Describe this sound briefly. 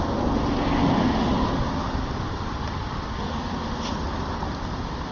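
Wind buffeting an action-camera microphone.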